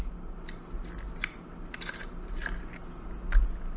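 A small cardboard lipstick box and its tube being handled and opened by hand: scattered light clicks and rustles with low handling thuds, the heaviest about three and a half seconds in.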